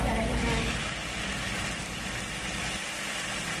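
Diced raw steak sizzling in a hot oiled frying pan as it is slid in off a cutting board: a steady hiss, with a low hum underneath that stops about three seconds in.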